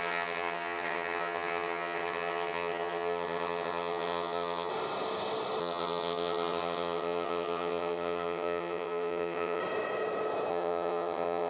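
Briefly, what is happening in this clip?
Airliner's jet engines running at taxi power: a steady whine of several held tones over a rushing hiss.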